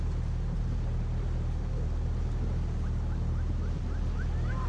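Outboard motor, a Mercury Pro XS, running steadily as the boat cruises, with water rushing along the hull and wind on the microphone.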